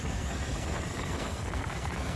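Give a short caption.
Aircraft engine noise: a low rumble with a faint whine that rises slowly in pitch, growing slightly louder, over wind on the microphone.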